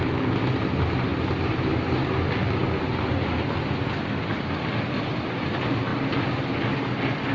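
Heavy rain pouring steadily: a dense, even hiss of downpour.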